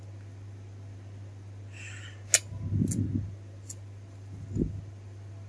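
Handling noise from a new HP color printhead cartridge being unsealed by hand: a brief rustle, a few sharp plastic clicks and two low bumps, over a steady low hum.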